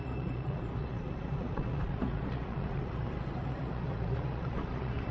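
Boat motor running steadily at low speed, heard from on board.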